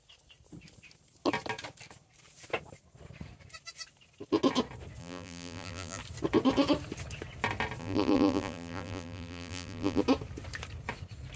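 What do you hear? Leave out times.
Goats bleating.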